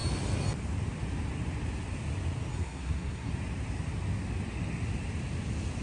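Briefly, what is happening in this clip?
Steady city road traffic: cars and motorbikes running around a busy roundabout, a continuous low rumble of engines and tyres.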